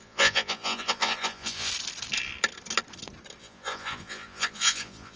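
Small metal screws and nuts clicking and tapping as they are handled, and an aluminium extrusion profile set down against a plate, with a brief scrape about one and a half seconds in.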